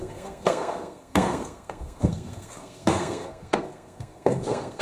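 Footsteps climbing a staircase: a run of dull thuds, about one every second or a little faster.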